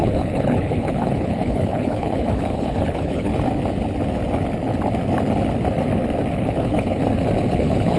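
Wind buffeting the microphone of a handlebar-mounted camera on a moving bicycle: a steady, dense low rumble.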